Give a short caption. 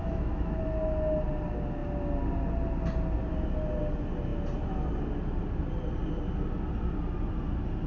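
Hankyu 9000 series electric train running, heard from inside the car: the whine of its Toshiba IGBT VVVF inverter and traction motors over a steady rumble of wheels on rail.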